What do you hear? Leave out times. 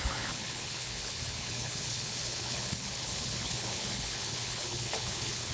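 Marinated chicken halves sizzling on a hot ridged grill pan, a steady hiss of fat and juices frying on the plate.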